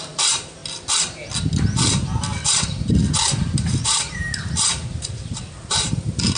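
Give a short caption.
A hand file rasping across the teeth of a handsaw clamped in a vise as the saw is sharpened.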